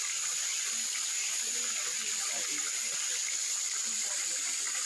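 Mountain stream flowing steadily over rocks, a constant rush of water, with a steady high-pitched insect drone.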